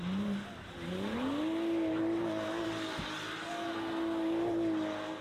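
BMW sedan spinning donuts on icy pavement: the engine revs up about half a second in and is held high and steady while the rear tyres spin and hiss, then the revs drop near the end.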